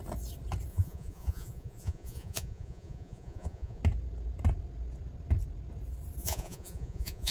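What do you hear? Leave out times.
Hands handling a Wuben L1 flashlight and peeling a plastic label strip off its tail cap: scattered small clicks, taps and light scraping.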